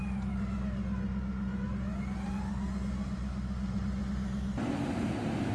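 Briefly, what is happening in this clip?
Off-road 4x4 engines running and driving in several abruptly cut clips.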